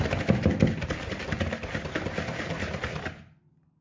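Wire whisk beating egg yolks and sugar in a bowl: a fast, rhythmic run of clicks and scrapes of the wires against the bowl, stopping abruptly about three seconds in.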